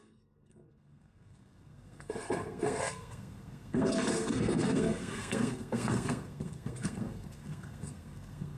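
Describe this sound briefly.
Air fryer's wire-mesh basket and pan handled in and out of the unit: irregular clattering, scraping and knocks of the plastic and metal parts.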